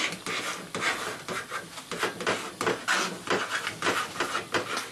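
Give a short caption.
Chalk writing on a blackboard.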